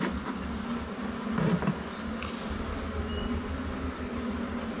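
Honey bees buzzing at an opened hive, a steady hum from many bees in flight. A single sharp knock sounds about a second in.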